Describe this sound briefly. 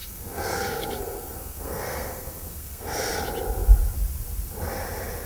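A sleeping person breathing slowly and heavily, several of the breaths carrying a fluttering snore. A steady low rumble lies underneath.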